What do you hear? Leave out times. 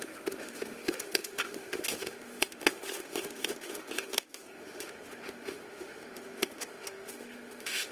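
Chef's knife chopping cooked bacon on a plastic cutting board: irregular sharp taps over a steady low hum.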